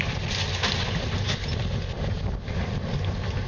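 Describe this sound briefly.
A Komatsu hydraulic excavator's diesel engine runs steadily while its bucket tears into a wood-frame house. Timber cracks and splinters continually, and debris crashes down, with frequent sharper cracks.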